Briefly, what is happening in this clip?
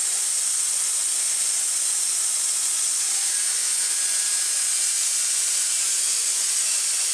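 Wood-Mizer LT15 portable band sawmill running, its blade cutting lengthwise through a maple log: a steady loud hiss of the blade in the wood over the hum of the mill's engine.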